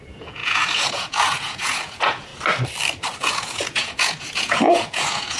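Scissors snipping through paper, cutting out a circle: faint, scratchy cuts with a few sharper clicks, along with paper rustling as the sheet is turned. It starts just under half a second in.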